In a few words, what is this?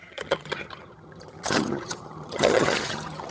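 water splash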